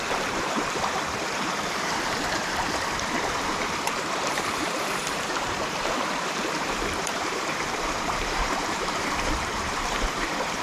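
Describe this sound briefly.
Creek water running steadily in a full stream, an even rushing sound.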